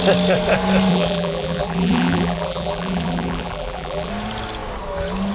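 Engine of a radio-controlled Pitts Model 12 biplane running in flight, its note rising and falling about once a second as the model manoeuvres.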